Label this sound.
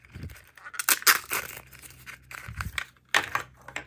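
paper tearing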